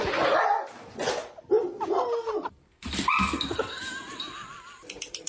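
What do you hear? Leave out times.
Dogs barking and yelping in short, separate calls.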